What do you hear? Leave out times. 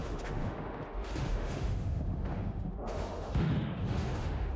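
Heavy gunfire from rifles, many shots in quick succession with hardly a pause.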